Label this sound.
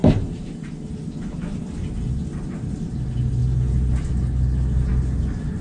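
glue gun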